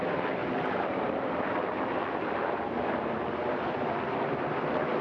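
Aircraft flying low overhead: a loud, steady rush of engine noise.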